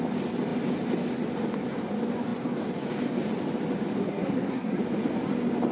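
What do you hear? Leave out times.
Steady drone of a ship's engines heard on the foredeck of a moving vessel: a constant low hum under a broad rushing hiss.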